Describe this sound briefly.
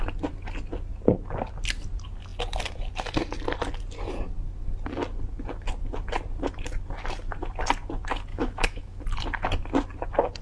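Close-miked biting and chewing of crispy fried chicken coated in chili and cheese sauce: a dense, continuous run of crunches.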